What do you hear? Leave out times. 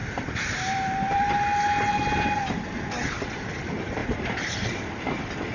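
Narrow-gauge steam train pulling away: the carriages rumble and their wheels click over the rail joints, fading as the train draws off.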